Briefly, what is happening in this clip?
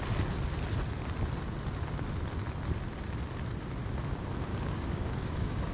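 Heavy rain drumming on a tent's fly, heard from inside the tent, with a steady low rumble under it.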